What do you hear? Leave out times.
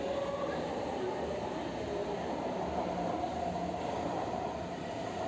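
Taipei MRT metro train pulling out of an underground platform.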